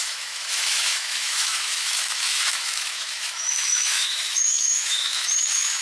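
Footsteps scuffing over wet, muddy ground, and from a little past halfway a small bird calling in short, high, level whistles that alternate between two pitches.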